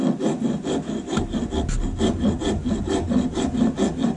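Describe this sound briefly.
Wood rasp scraping back and forth across a carved wooden tail in quick, even strokes. It is worked cross-grain with a lighter hand to smooth out the grooves that its teeth leave along the grain.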